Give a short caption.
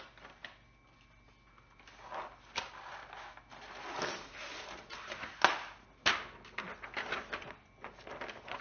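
Rustling and crinkling of a diamond painting canvas's protective cover paper and plastic release film as it is handled and pulled up from the adhesive.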